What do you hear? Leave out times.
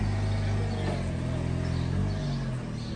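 Toyota forklift's engine running as it carries and raises a loaded pallet, the engine note shifting pitch a couple of times.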